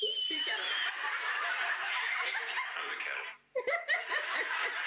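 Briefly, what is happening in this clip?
A theatre audience laughing at a stand-up one-liner.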